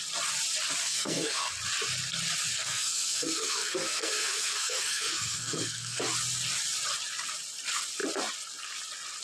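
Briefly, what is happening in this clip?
Meat and tomatoes sizzling as they fry in rendered animal fat in a wok, while a wooden spatula stirs and scrapes against the pan in quick, irregular strokes. The sizzle slowly dies down.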